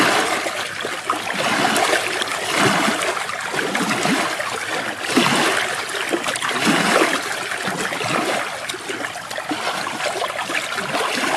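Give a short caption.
Ocean surf breaking and washing up a sandy beach.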